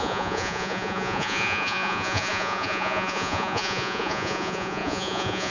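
Busy indoor volleyball hall: balls thumping on the floor and off hands at irregular intervals over the steady hubbub of players talking, with a few short high squeaks. The hall's reverberation runs it all together.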